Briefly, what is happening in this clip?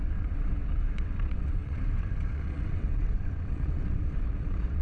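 Engine and drivetrain of the vehicle carrying the camera, heard from on board as it drives across a gravel lot: a steady low rumble with road and wind noise.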